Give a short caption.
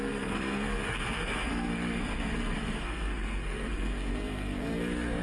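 Dirt bike engine running hard, its pitch climbing and dropping again and again as the rider works the throttle and shifts, over a steady rushing noise.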